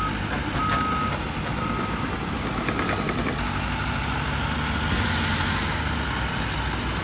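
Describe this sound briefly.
Heavy diesel earthmoving machinery running with a steady low rumble.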